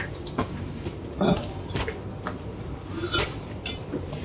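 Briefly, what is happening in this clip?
Fluffy glue slime with shaving cream worked in, being squeezed and stretched by hand against a stone countertop, giving irregular sharp clicks and pops.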